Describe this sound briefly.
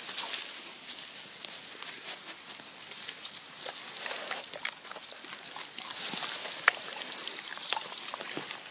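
Dogs panting and breathing hard as they eat crowberries straight off the low shrubs, with rustling of the twigs and scattered small clicks, rising and falling in waves.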